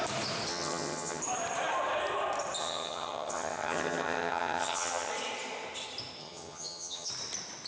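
Futsal being played on an indoor court: the ball is kicked and bounces on the hall floor while shoes give short high squeaks. Players shout throughout, and the hall echoes.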